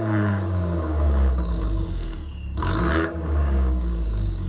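Opel Astra GTC's 1.4 turbo four-cylinder free-revving while parked, heard at the tailpipe of an exhaust with its factory rear muffler and resonator removed, leaving only a Helmholtz resonator and the stock tip. The revs fall away, are blipped up sharply again about three seconds in and fall once more, with another blip right at the end.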